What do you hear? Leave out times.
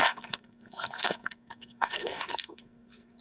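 Crinkling and rustling of trading cards and their foil pack wrappers being handled, in three short bursts.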